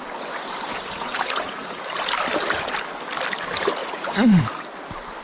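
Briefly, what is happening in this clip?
River water running steadily over a shallow riffle.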